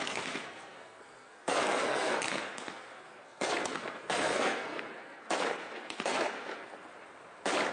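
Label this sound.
fireworks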